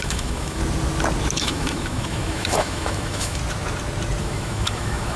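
A handful of faint, sharp clicks and taps from cardboard firework packs being handled, over a low steady background.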